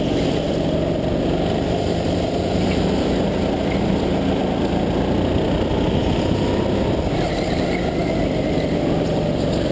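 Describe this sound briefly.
Small go-kart engine running hard, its revs rising and falling gently as the kart goes through the corners, heard close up from a helmet-mounted camera.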